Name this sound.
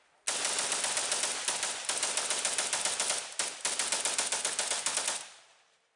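rifle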